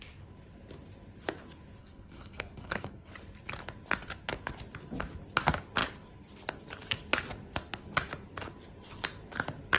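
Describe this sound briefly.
A deck of tarot cards being shuffled by hand.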